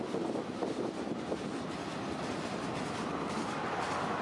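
Freight train rolling past, loaded flatcars' steel wheels running over the rails with a steady rumble and clatter that grows brighter in the second half.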